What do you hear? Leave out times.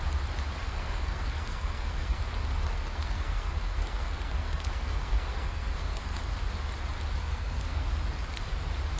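Steady heavy rain falling on forest leaves, an even hiss with a low rumble underneath and scattered small drop ticks.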